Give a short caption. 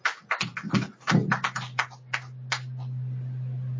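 A handheld microphone being handled.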